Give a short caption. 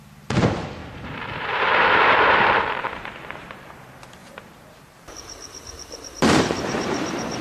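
Aerial firework display shells bursting in the air.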